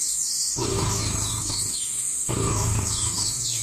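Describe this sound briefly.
Deep growling roars from lionesses attacking a Cape buffalo, three long ones.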